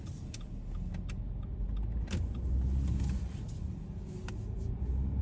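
Low, steady rumble of a car running, with a few sharp clicks over it.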